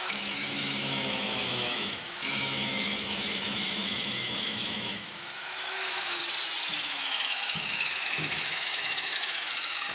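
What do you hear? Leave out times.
Corded electric grinder grinding the excess threads off a stainless steel screw in the trailer wall.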